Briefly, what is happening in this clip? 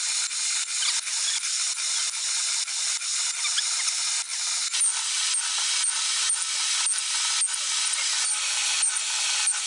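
Table saw running and cutting a hardwood board, making repeated passes to cut notches for a finger joint.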